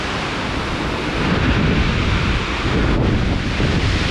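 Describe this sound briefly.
Strong storm wind blowing hard across the microphone: a loud, steady rush of noise that swells in gusts, with low buffeting from the wind hitting the mic.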